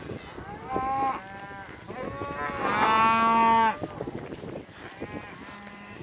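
Cattle mooing while being driven by a herding dog: a short moo about a second in, then a longer, louder one around three seconds in.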